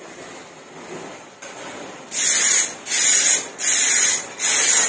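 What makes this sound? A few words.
spray can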